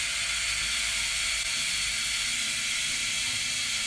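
Makita LXT cordless drill running steadily with an eighth-inch bit, boring a pilot hole for a self-tapping screw through the van's side panel: a steady, hissy whir.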